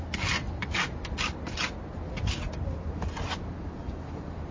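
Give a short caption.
Metal putty knife scraping plaster filler out of a plastic bowl and spreading it into holes in a rough concrete-block wall: short rasping scrapes, in irregular bunches.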